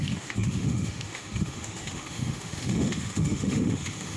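Wind buffeting the microphone of a moving bicycle in uneven low gusts, over light rolling noise with a few faint clicks.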